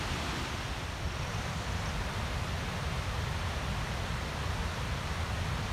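Rushing mountain stream: a steady hiss of flowing water that gets louder just before the end.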